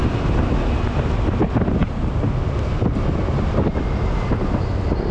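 Wind buffeting the microphone of a motorcycle rider's helmet camera at riding speed, a steady rush heavy in the lows with the vehicle's running noise underneath. It cuts off abruptly near the end.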